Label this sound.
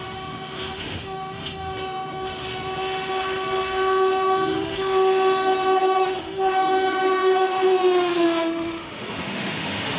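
train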